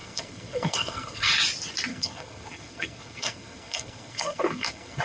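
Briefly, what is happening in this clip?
Close-miked eating of chicken curry and rice by hand: many quick, irregular wet smacks and clicks of chewing, with a few longer squelching stretches.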